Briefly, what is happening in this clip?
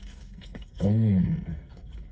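A man chewing a mouthful of McDonald's french fries close to a lapel microphone: faint wet crunching.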